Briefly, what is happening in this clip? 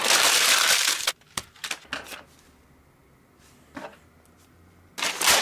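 Three long bursts of harsh scratching and rustling on the paper of a spiral notebook, the sound of frustrated work on a page that ends up scribbled out.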